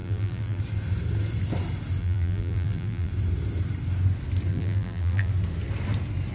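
Pop-up sprinkler spray head running, a steady hiss of water spattering onto the ground, with a steady low rumble underneath. The head is not popping up all the way because there is not enough water pressure in the line.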